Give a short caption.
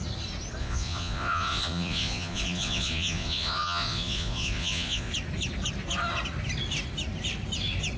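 Blackbird nestlings begging for food.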